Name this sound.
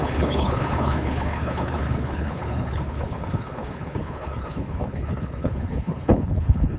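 bulldozer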